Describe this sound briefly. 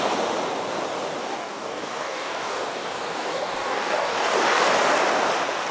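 Heavy storm surf.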